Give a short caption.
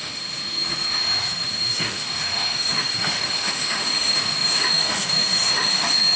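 DD17 class 4-6-4T tank steam locomotive 1051 running past with its train.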